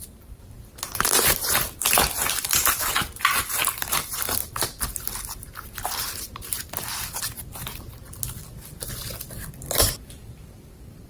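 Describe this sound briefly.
Glossy pink glitter slime being pressed, squeezed and stretched by hand, giving runs of sticky clicking and crackling pops. There are two long busy stretches with a few single clicks between them.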